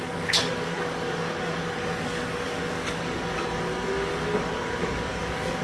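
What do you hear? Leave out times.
Nagoya Municipal Subway 3000 series chopper-controlled electric train pulling away from a stop, heard from inside the car: steady whining tones from the chopper control, with a motor tone that rises slowly in pitch as the train gathers speed.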